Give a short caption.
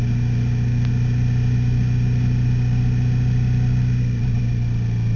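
Suzuki SV V-twin motorcycle engine running under way, its note rising and falling through the bends.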